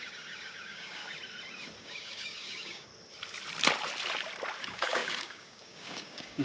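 A hooked bass being reeled to the boat: a fine ticking of the reel winding in, then a sharp splash about four seconds in as the fish thrashes at the surface, another splash about a second later, and a few dull knocks near the end as it is lifted aboard.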